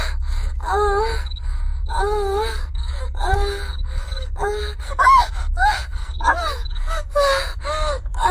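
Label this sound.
human voice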